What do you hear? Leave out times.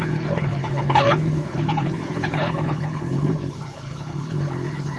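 A steady low hum with a few short calls over it that bend up and down in pitch.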